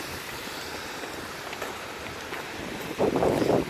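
Wind buffeting a handheld microphone outdoors, a steady low rumble with a louder rush of noise near the end.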